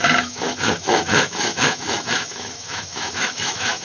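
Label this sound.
hand saw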